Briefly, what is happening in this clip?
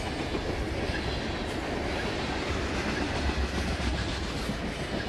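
Freight train's boxcars and tank cars rolling past at close range: a loud, steady rumble of wheels on rail, with the clickety-clack of wheels passing over the rail joints.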